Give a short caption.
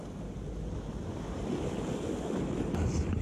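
Sea waves washing against the rocky shore, with wind buffeting the microphone.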